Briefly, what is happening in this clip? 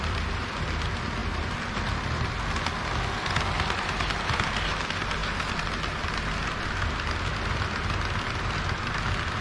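HO-scale model train, a blue EH200 electric locomotive with a long string of tank cars, rolling along the layout track: a steady rattle of small metal wheels on the rails, with quick fine clicks as the wheels pass rail joints and points.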